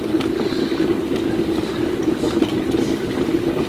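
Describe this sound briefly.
Prestige stainless-steel electric kettle heating up.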